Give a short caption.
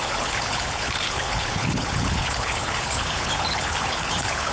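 Water splashing and trickling in a stone birdbath as small birds bathe and flutter in it, with water dripping from the basin's rim. A few faint, short high chirps sound over it.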